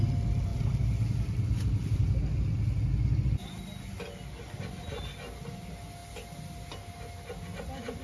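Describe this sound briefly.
Food sizzling on a large flat steel street-food griddle.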